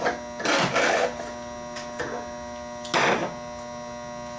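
Handling noises from the metal reel table of a Teac A3340 reel-to-reel deck being worked by hand at its spindle hub: a few clinks and scrapes, then a sharp knock about three seconds in. A steady electrical hum runs underneath.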